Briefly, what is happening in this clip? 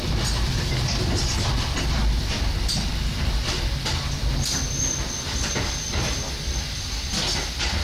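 Hakone Tozan Railway electric train running, heard from the front of the car: a steady low rumble with irregular clicks of the steel wheels over rail joints.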